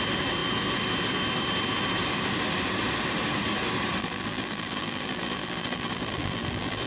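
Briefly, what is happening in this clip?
Steady jet aircraft noise.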